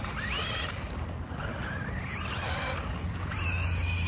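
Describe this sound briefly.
Wiaorchi 1/16 brushless RC truck driving on concrete, its motor whine rising and falling over and over as it speeds up, slows and turns, over a rumble of tires and drivetrain.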